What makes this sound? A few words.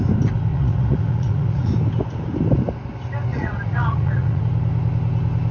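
fire truck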